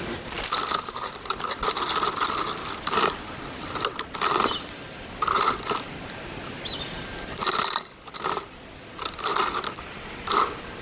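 Sticks knocking, cracking and scraping as a black stork pulls and rearranges branches in its nest: a dozen or so sharp knocks at irregular intervals, the loudest about half a second in and again about seven and a half seconds in.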